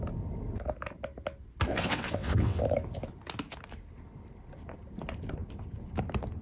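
Plastic dog-treat bag being handled: a dense burst of crinkling and crackling about one and a half seconds in, with one loud snap, then scattered crinkles for a few more seconds.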